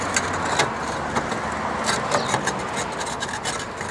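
Roof tiles scraping and clicking against each other as they are slid and set back into place on a tile roof, with frequent sharp knocks over a steady scraping noise.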